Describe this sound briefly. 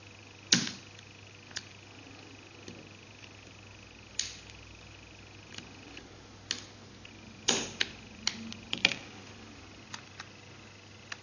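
Scattered sharp clicks and snaps from a small metal tool prying at the plastic frame of a Huawei Y550 smartphone, about a dozen irregular ones.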